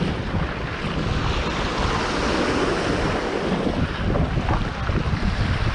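Small waves breaking and washing over a shingle beach, with wind buffeting the microphone in gusts.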